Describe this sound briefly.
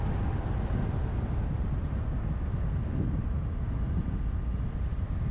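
Steady low rumble of a car driving along a road: tyre and engine noise at an even level.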